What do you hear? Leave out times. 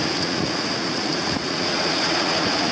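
Surf breaking on a sandy beach.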